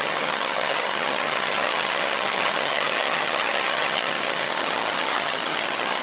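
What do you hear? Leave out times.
Floodwater rushing in a muddy, turbulent torrent.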